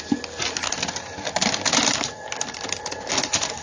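Tissue wrapping paper crinkling and rustling as it is handled and pulled back inside a cardboard shoebox, with a dense flurry of crackles about halfway through.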